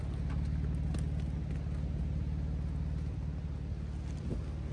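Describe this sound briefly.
Jeep Wrangler JK crawling slowly over loose rock, its engine running low and steady while tyres crunch stones with scattered sharp clicks.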